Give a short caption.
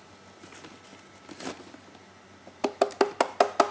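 Greased, floured metal loaf tin being knocked to shake out the excess flour.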